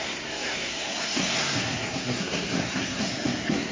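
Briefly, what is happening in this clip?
Ice hockey play: skates scraping across the ice and sticks clattering in a rink.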